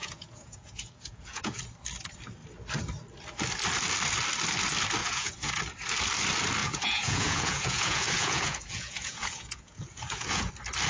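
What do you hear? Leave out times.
Plastic carrier bags rustling and crinkling as they are handled and rummaged through, in irregular bursts with short pauses.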